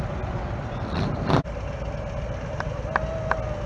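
Classic cars' engines running as they drive slowly past at low speed, over steady low street noise. There is a short loud burst about one and a half seconds in, and light ticks about three a second in the second half.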